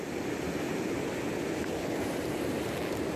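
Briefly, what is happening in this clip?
Creek water rushing steadily over shallow rocks and stones.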